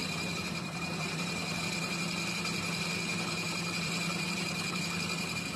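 Metal lathe running, spinning a motorcycle wheel hub on a shaft: a steady motor hum with a constant high whine.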